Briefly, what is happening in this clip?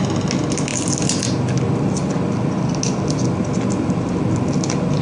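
Light clicks and scrapes of a small kitchen knife peeling garlic cloves, scattered and irregular, over a steady low background hum.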